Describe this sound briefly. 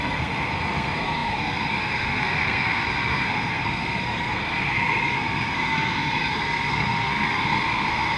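Eurofighter Typhoon jets' twin EJ200 turbofan engines running at taxi power: a steady rushing noise with several high whining tones.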